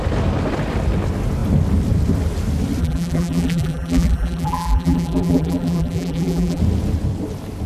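Rolling thunder rumbling over steady, heavy rainfall.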